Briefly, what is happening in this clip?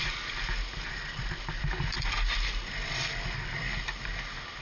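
A dirt bike lying on its side in dry leaves being wrestled upright, with irregular knocks and thumps.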